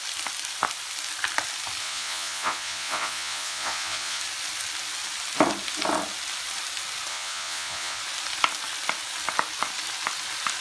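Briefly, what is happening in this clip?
Mussels in their shells and mixed vegetables sizzling steadily in a frying pan while being stirred with a wooden spatula, with scattered clicks and knocks of the spatula and shells against the pan.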